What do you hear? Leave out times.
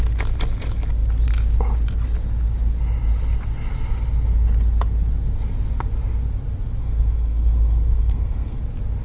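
Small tools and laptop parts being handled on the bench: scattered light clicks, taps and scrapes, in clusters, over a steady low rumble.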